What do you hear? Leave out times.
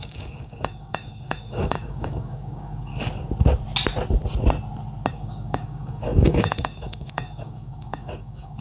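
Handling noise of a phone being set down and adjusted on a kitchen worktop: a string of light clicks, taps and clinks.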